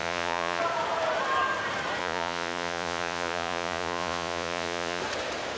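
Steady wash of splashing from swimmers racing freestyle, mixed with crowd noise. Faint shouts and cheers sound in the first half.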